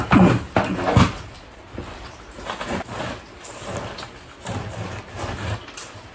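A few loud knocks as a plastic bucket of potting soil is handled and set down, then hands sweeping loose potting soil across a plastic seedling cell tray, a soft scraping rustle.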